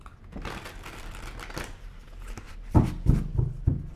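Tarot cards being shuffled by hand: a stretch of papery rustling as the cards slide through the deck, then a few short taps in the later part.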